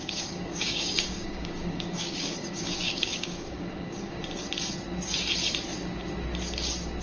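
Hand knitting on metal circular needles: a faint rustle of YarnArt Jeans yarn drawn through each knit stitch, roughly once or twice a second, with small soft clicks of the needle tips, over a faint steady hum.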